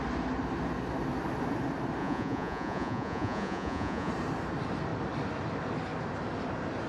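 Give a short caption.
CN freight train rolling past close by, a loud, steady rush of wheel and rail noise from the passing cars.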